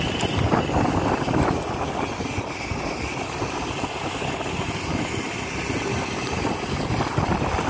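Steady rushing wind and road noise from a moving vehicle, with wind buffeting the microphone.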